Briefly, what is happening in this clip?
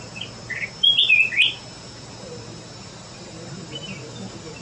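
Flame-throated bulbul calling.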